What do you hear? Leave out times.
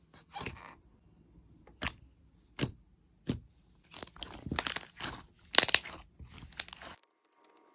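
Slime being handled in and out of its plastic jar: sharp taps and clicks on the jar, and short crackly, tearing squishes as fingers press and pull the clear jelly slime, in separate bursts.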